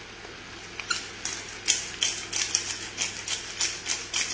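Hand pepper mill grinding over a frying pan: a run of short, dry, crunchy clicks, about three or four a second, starting about a second in, over a low steady hum.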